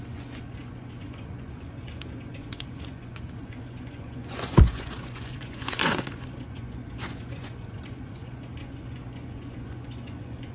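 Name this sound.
bubble wrap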